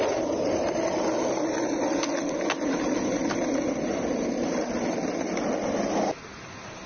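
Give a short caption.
Skateboard wheels rolling over concrete: a steady, loud rumble with a few faint clacks.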